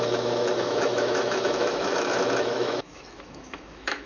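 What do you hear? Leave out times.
Electric drill running steadily while a twist bit bores into a hardwood knife-handle block, with a constant motor hum under the cutting.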